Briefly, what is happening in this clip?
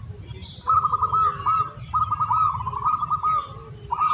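Zebra dove (perkutut) cooing.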